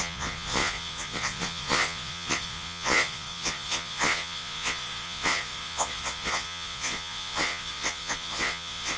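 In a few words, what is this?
beatbox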